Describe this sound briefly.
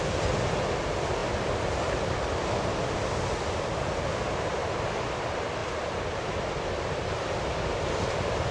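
Sea surf washing onto a sandy beach: a steady rush of waves, with wind buffeting the microphone.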